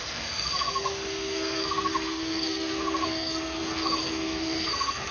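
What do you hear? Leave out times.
Animal calls in a steady rhythm.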